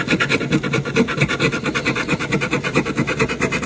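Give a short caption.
Scratch-off lottery ticket being scratched.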